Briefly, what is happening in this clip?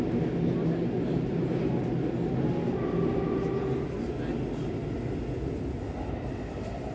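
Sendai Subway Namboku Line train heard from inside the car while running between stations: a steady rumble of wheels on rail with motor hum.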